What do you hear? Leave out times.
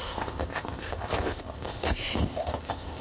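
Heavy boxes of tile knocking and scraping as they are loaded into a car, over a steady low hum.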